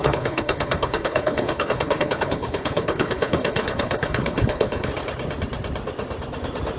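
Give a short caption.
Hydraulic breaker (hoe ram) on a Caterpillar 314 excavator hammering ledge rock.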